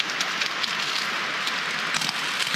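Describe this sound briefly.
Steady rain falling.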